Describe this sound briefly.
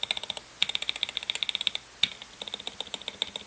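Fast typing on an NK65 Blumen mechanical keyboard with Gazzew Boba U4T tactile switches and thick doubleshot ABS keycaps.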